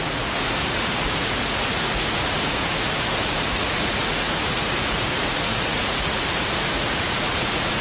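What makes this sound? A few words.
static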